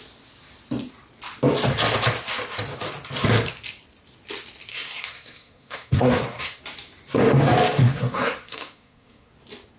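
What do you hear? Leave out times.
Thin plastic packaging rustling and crinkling in several short irregular bouts, as small zip-lock bags of accessories are handled.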